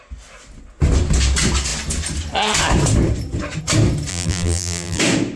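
A pit bull biting and pawing at a giant latex balloon: squeaks and scrapes of the rubber, with several sharp snaps, the loudest just before the end.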